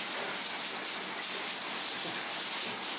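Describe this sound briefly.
Soft rubbing and scraping noises: a run of short scratchy strokes.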